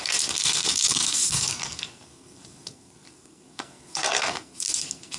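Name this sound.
plastic toys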